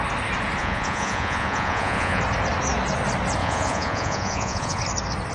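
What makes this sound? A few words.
heat pump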